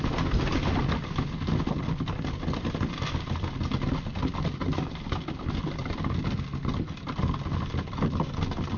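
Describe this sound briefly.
Pigeons pecking feed off a wooden floor close by: a dense, continuous patter of quick taps.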